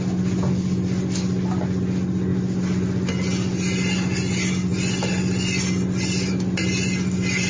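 A metal spatula scraping across a hot tawa, spreading refined oil, in repeated strokes from about three seconds in, over a steady low hum.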